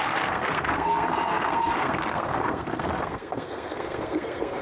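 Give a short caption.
FS 740 steam locomotive working a train past under heavy steam: its exhaust and running noise are mixed with strong wind on the microphone.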